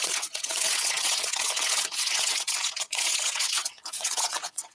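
Crinkling of a plastic snack-chip bag being handled and folded, a dense run of irregular crackles.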